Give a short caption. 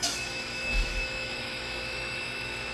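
Steady low electrical hum of room tone.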